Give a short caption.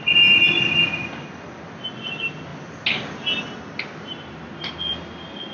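Chalk squeaking and scraping on a blackboard as lines are drawn: several short, high squeals.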